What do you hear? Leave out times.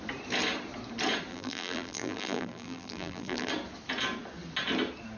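Steel bar clamp being tightened across a walnut cabinet case, its screw handle turned in a series of short, uneven scraping strokes of metal and wood.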